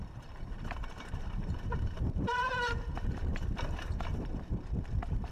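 Wind buffeting the chest-mounted camera's microphone while a bicycle rolls along a sandy dirt track, with light clicks and rattles from the bike over bumps. About two seconds in, a short pitched call or horn-like tone sounds for about half a second.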